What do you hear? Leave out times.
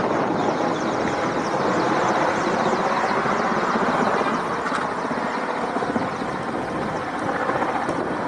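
Firefighting helicopter flying overhead.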